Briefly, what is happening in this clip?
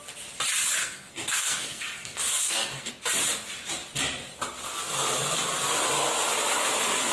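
Plastering trowel scraping a thin skim coat of cement adhesive over a reinforced ceiling in irregular strokes.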